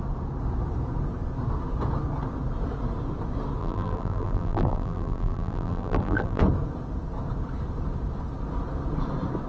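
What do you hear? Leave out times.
Double-stack intermodal freight train rolling past.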